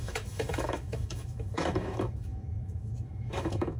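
Hard plastic Flowbee spacer attachments clicking and clattering as they are handled and sorted: a few separate sharp clicks, the loudest just under two seconds in, and more near the end.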